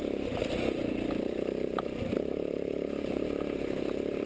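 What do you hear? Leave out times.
Enduro dirt bike engine running under changing throttle on a rough track, with frequent knocks and clatter from the bike going over stones and ruts.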